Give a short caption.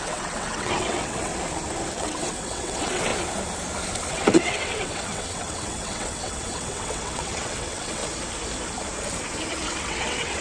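Shallow creek water trickling over rocks, with the electric motor and gears of a 1/10-scale Traxxas TRX-4 crawler whirring in spurts as it climbs over rock. Occasional sharp clicks and knocks of the truck on stone.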